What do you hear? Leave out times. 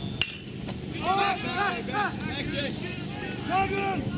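Ballplayers shouting and yelling, with several drawn-out yells.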